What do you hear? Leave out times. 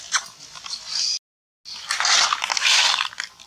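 Dry fallen leaves crunching and rustling in irregular crackly bursts as a macaque walks and rummages through the leaf litter.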